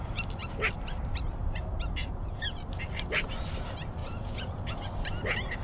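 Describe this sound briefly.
Coyotes barking and yipping in many short, sharp, irregular calls, some bending in pitch, over a steady low rumble.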